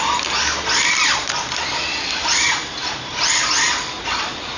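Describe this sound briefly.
Traxxas Slash Mudboss RC car's electric motor whining in short bursts as the throttle is blipped on and off, each burst rising and falling in pitch.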